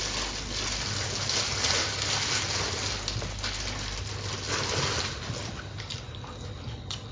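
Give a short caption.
A person chewing crunchy food with the mouth close to the microphone.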